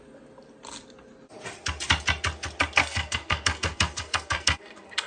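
Pestle pounding garlic cloves and salt in a heavy stone mortar: a quick, even run of dull crushing strikes that starts about one and a half seconds in and stops about a second before the end.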